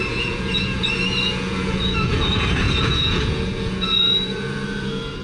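Freight train of tank cars rolling past, with the steady rumble of the wheels on the rails. Short, high-pitched wheel squeals come and go over it, the loudest a little past three and a half seconds in.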